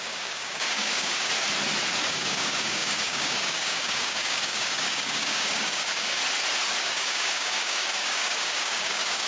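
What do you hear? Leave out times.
Heavy summer rain pouring steadily onto leaves.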